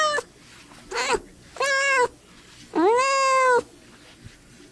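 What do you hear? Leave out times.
Domestic cat meowing again and again: about ten drawn-out meows that rise and fall in pitch.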